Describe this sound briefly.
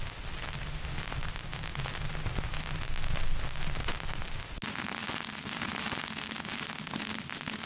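Vinyl-crackle sample loops auditioned one after another. First a loud, dense crackle with a low hum underneath.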